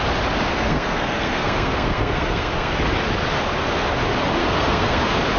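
Fast whitewater rushing through a river rapid, a steady loud wash of moving water, with wind buffeting the microphone.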